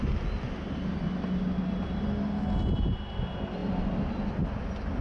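Cars driving past close by at low speed: a steady engine hum over tyre and wind noise.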